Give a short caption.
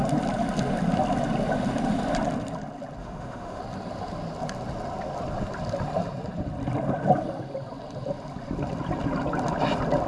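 Underwater sound of a scuba diver breathing through a regulator.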